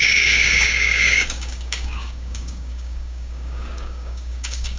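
Computer keyboard keys tapped a few times, faint, while code is edited. A soft hiss is heard for the first second and a half.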